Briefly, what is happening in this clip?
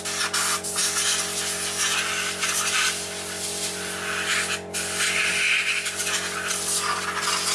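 Compressed-air blow gun hissing in uneven bursts as air is blown over and into the keywork of a Yamaha tenor saxophone, with a few brief breaks, over a steady low hum.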